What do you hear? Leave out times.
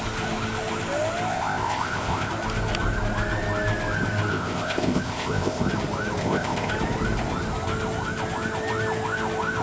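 Sirens of airport fire-rescue vehicles sounding together on an emergency run.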